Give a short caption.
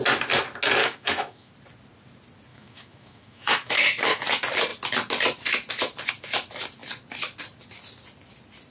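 A deck of Oracle Belline cards being shuffled by hand: quick flicking and riffling in several bouts.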